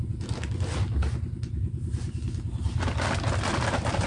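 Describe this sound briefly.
Paper cement sack crinkling and rustling as it is lifted and tipped, with cement powder pouring out onto sand in a wheelbarrow.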